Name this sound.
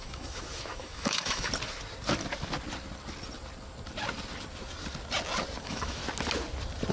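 human yell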